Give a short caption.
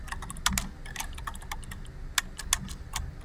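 Typing on a computer keyboard: quick, irregular runs of key clicks broken by short pauses.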